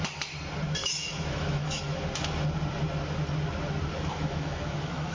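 Chickpeas heating in hot salted sand in a steel kadhai over a gas burner: a steady low hum and hiss, with a few sharp clinks and ticks in the first couple of seconds.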